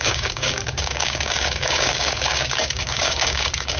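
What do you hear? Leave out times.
Plastic packaging crinkling and crackling as a small item is unwrapped by hand, with small clicks and taps among the rustling.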